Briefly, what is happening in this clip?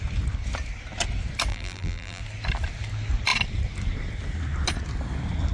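Metal digging tool striking stony, rocky soil.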